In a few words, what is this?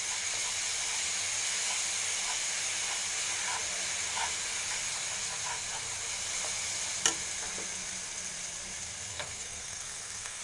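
white sauce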